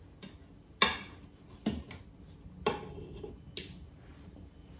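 A spatula knocking and scraping against the stainless steel inner pot of an Instant Pot while lifting out cooked fish fillets: four light, sharp clinks about a second apart.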